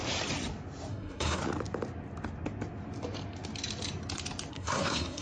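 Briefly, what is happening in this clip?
A cardboard box being opened by hand: flaps torn and pulled open with scattered knocks and crinkles.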